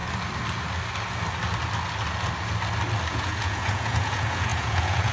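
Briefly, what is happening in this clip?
Model train running along the layout's track: a steady electric motor hum and wheel rumble with many faint clicks.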